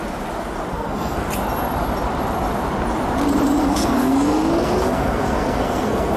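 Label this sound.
traffic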